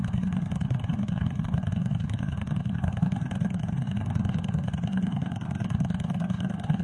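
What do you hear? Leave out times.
Honda Black Widow 750c's V-twin engine idling steadily through Cobra aftermarket exhaust pipes, an even, unchanging beat with no revving.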